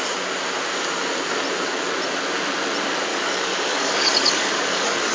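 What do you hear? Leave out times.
Steady outdoor hiss with faint, evenly repeating high insect chirps.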